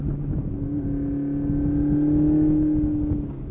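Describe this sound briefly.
1992 Honda CB750 Seven Fifty's carburetted air-cooled inline-four, on an exhaust without mufflers, accelerating through the gears: the engine note climbs and drops sharply at each of several upshifts. In one stretch it eases off and the pitch sinks slowly. Wind rumble sits underneath.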